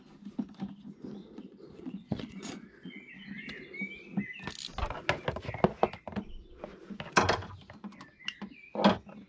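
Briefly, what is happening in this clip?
Irregular clicks, taps and knocks of a small screwdriver and hands working a hose clamp on a car's plastic intake pipe and engine-bay parts.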